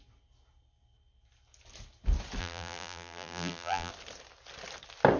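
Rustling and crinkling with bumps of handling close to the microphone, starting about one and a half seconds in, with a short rising squeak near the middle and a sharp thud near the end.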